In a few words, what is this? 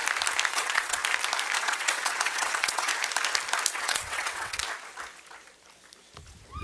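applause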